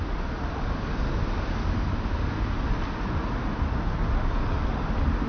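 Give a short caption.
City street traffic: motor vehicles passing.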